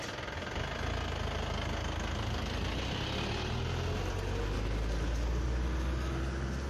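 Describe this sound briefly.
School bus diesel engine running close by and revving up as the bus pulls away, rising in pitch.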